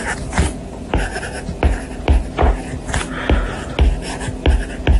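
Stylus handwriting on a tablet screen: faint, irregular taps, two or three a second, with light scratching between them.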